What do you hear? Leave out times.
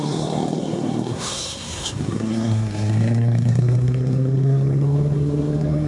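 Scania R500 truck's V8 diesel pulling away under full load with a heavy trailer and climbing a steep hill.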